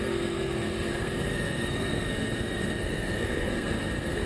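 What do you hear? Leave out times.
Honda VFR 800's V4 engine running steadily under way at road speed, mixed with a constant rush of wind and road noise.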